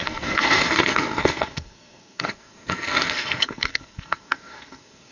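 Cardboard being chewed and torn, in irregular bursts of crunching and crackling, the longest in the first two seconds and another about three seconds in, with scattered sharp clicks between.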